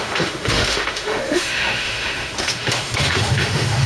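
Metal-framed luggage cart rattling with a few sharp knocks, then a low rumble as it rolls, from about three seconds in.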